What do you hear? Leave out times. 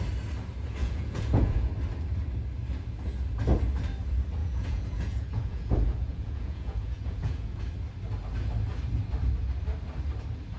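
Passenger sleeper carriage rolling along the track, heard from inside the corridor.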